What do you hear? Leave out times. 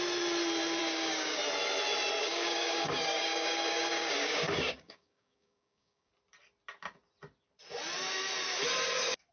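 Electric drill driving wood screws into a pine support strip: a short burst.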